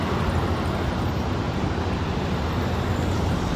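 Road traffic: cars driving past close by, a steady noise of engines and tyres on the road.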